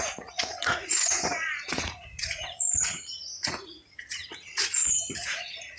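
Wild birds calling: short, high chirps that drop in pitch every second or two over a lower wavering note, with scattered soft clicks between them.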